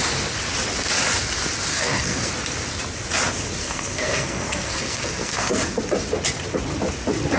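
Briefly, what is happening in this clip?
Sheep pushing through tall oat stalks: a steady rustling with many small crackles and clicks as the stalks are trampled and brushed.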